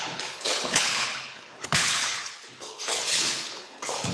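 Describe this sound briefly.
Hammer blows against a wall during demolition.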